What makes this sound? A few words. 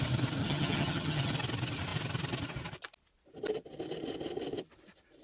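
power tool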